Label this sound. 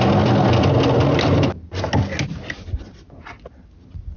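sewing machine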